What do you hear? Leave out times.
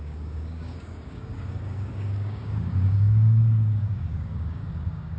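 A motor vehicle's engine rumbling low.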